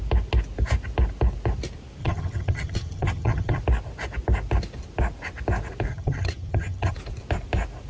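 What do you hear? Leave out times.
Plastic stylus tip writing on a tablet's glass screen: a dense run of quick taps and short scratching strokes as each character is written.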